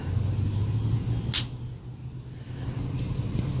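Vintage Sabre Japan hawkbill pruning knife's blade snapping shut under its backspring: one sharp click about one and a half seconds in. The really good snap closed shows a strong spring with plenty of life left in it.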